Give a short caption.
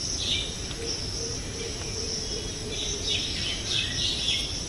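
Outdoor ambience: a steady high insect drone.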